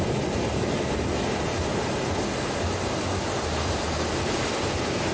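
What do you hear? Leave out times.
Ocean surf breaking and washing up a sandy beach.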